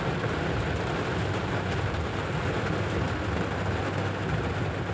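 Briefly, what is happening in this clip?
Heavy rain on a moving car and tyres on a wet road, a steady even hiss heard from inside the cabin.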